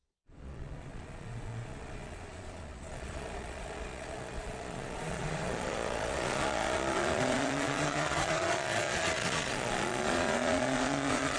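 BMW E46 M3's S54 straight-six engine with the stock airbox intake, pulling under acceleration: its note climbs steadily in pitch, drops briefly about nine and a half seconds in, then climbs again. It cuts in suddenly just under half a second in, after a near-silent moment.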